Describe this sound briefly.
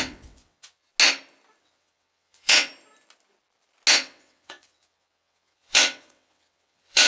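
Hand hammer striking red-hot steel on an anvil, each blow with a short metallic ring.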